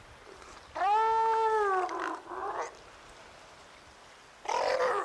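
Juvenile northern elephant seal calling: one long, clear call that rises and then falls in pitch, lasting about a second. A short, rougher call follows right after it, and another rough call comes near the end.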